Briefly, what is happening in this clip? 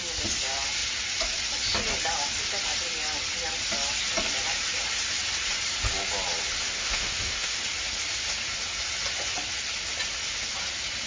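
Thin slices of meat sizzling in an oiled cast-iron grill pan, a steady frying hiss, with a few short sharp clicks as metal tongs turn the slices against the pan.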